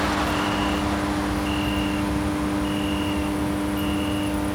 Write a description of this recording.
A very loud cricket and an electric transformer station for Lidl jamming in the night...